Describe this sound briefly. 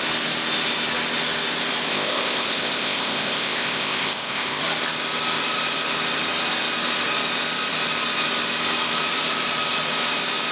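CNC router spindle cutting into a wooden furniture panel: a steady high whine over the continuous noise of the bit working the wood.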